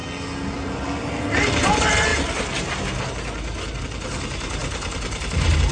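Stunt motorboat engine running steadily as it crosses the lagoon, with a shout and a louder noisy stretch about a second in, and a heavy low thump near the end.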